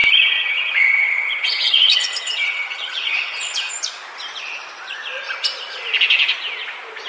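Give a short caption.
Indian ringneck parrot (rose-ringed parakeet) calling.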